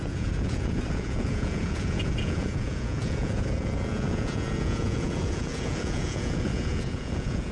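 Motorcycle running under way at road speed, with a steady rumble of wind over the camera microphone.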